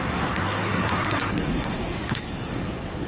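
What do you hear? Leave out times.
Wood campfire burning with a steady hiss and a few sharp pops, over a faint low hum.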